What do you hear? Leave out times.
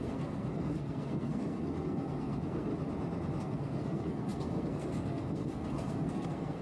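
Inside a KiHa 54 diesel railcar running.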